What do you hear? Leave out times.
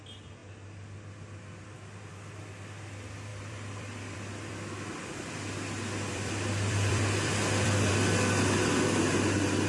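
Two heavy diesel dump trucks passing on a road one after the other, engine hum and tyre noise together.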